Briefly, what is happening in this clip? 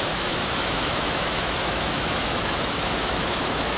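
Steady rain from Hurricane Michael falling on wet grass, pavement and parked cars, swelling and easing a few times.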